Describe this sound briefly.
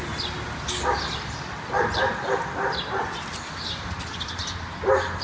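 A dog barking repeatedly, often two or three barks together, with faint high-pitched bird chirps in between.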